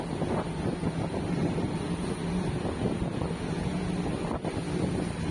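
Wind buffeting the microphone over the rush of white water churning along a large ship's hull at sea, with a steady low hum underneath.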